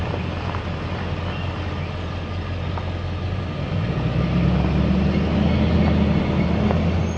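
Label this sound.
engine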